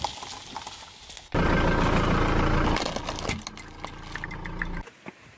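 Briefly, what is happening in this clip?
Objects crushed one after another under a slowly rolling car tyre: metal jar lids and plastic toys snapping and crunching, as a series of separate crunches and cracks with short gaps, ending in a sharp loud crack.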